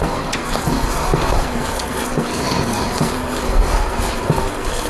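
A meat-shredding claw pulling and stirring sauced pulled pork in a stainless steel Instant Pot inner pot. It makes soft wet squishing, with irregular light clicks and scrapes as the claw touches the pot.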